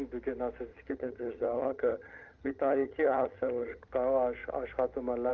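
Speech only: one person talking continuously, with short pauses between phrases.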